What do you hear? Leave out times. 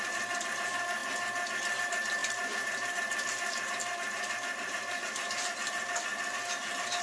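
Electric tomato strainer machine running with a steady motor whine as boiled tomato pulp is pressed through it and comes out as liquid purée.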